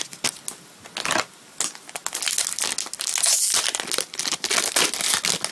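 Foil wrapper of a Pokémon trading-card booster pack crinkling and tearing as it is opened. Scattered crackles at first, growing dense and loudest through the middle.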